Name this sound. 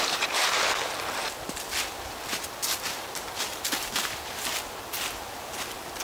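footsteps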